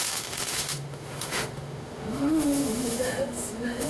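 Vegetable medley poured from a plastic bag into a slow cooker pot: bag crinkling and a quick clatter of vegetable pieces for the first second and a half, then a faint voice in the background.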